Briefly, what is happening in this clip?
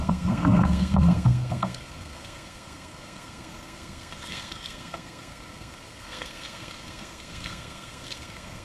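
Low rumbling and clattering from the kayak and the fishing gear being handled, in two spells.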